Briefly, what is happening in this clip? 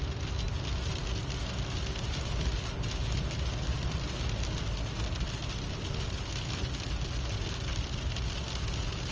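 Steady road rumble inside a moving car's cabin on a wet highway, with rain hitting the windscreen and tyres hissing on the wet road. A faint steady hum comes and goes.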